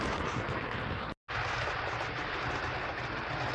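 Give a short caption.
OO gauge model train running on the layout's track.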